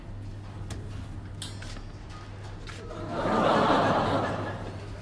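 Studio audience laughing, swelling up about three seconds in and dying away near the end; before that only a faint low hum and a few small clicks.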